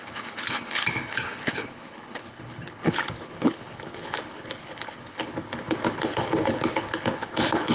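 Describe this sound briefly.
A metal spoon clinks against a glass bowl a few times while cinnamon sugar is spooned over a donut.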